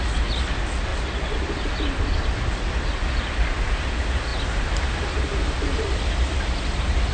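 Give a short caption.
Steady low rumble and hiss of open-air background noise, with small birds chirping now and then and a dove cooing.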